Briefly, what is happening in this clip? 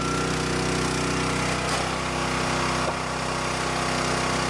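Stihl chainsaw cutting through firewood logs in two passes: the engine's pitch sags under load and climbs again as the chain clears the wood, with a short lower stretch between cuts.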